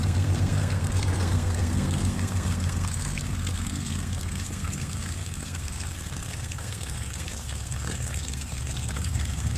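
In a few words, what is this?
pouring water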